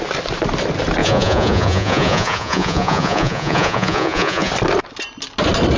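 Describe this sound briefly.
Thin black plastic trash bag rustling and crinkling as it is rummaged through in a plastic tote, with small items clicking and clinking together.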